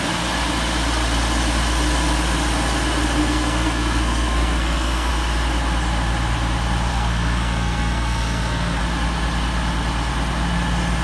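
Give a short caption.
Diesel engines of a Class 222 Meridian multiple unit running as the train moves slowly along the platform, a steady low drone.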